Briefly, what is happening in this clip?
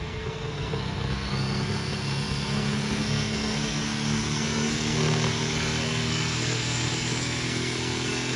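Turbocharged diesel pulling-tractor engine run at full throttle under heavy load as it drags the sled, its pitch wavering.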